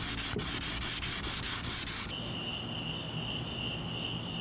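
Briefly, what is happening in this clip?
Sandpaper rubbed back and forth by hand over an aluminium Shimano crank arm, a dense scratchy scraping.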